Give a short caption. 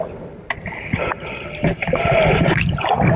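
Muffled underwater gurgling and sloshing from a snorkeler swimming, with many irregular clicks and knocks and swells of churning water.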